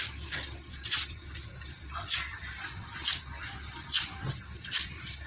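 A fringed paper strip pulled across a scissors blade to curl it, the way gift ribbon is curled: about six short scraping strokes, roughly one a second.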